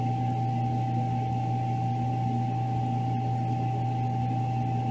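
Egg incubator's fan running: a steady low hum with a constant thin whine above it.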